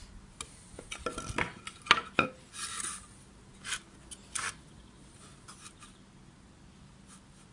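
Wooden pallet boards being handled and set down on a tabletop: a quick run of wooden clacks and knocks in the first couple of seconds, a short scrape, and two more knocks, then only faint scratches of a ballpoint pen marking the wood.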